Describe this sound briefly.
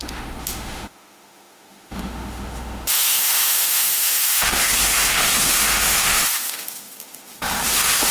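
Food being prepared in a glass mixing bowl: handling and mixing sounds with small clinks and rubbing, in short separate takes divided by brief silences.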